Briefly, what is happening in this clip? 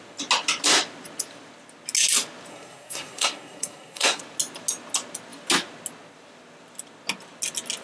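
Irregular small clicks and taps of a precision Phillips screwdriver turning out the little screws on an iBook G4's plastic bottom case, with a few louder knocks among them.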